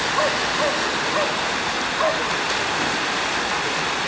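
Small waves washing gently onto a flat sandy shore in a steady hiss, with a dog barking faintly several times, spaced about half a second to a second apart.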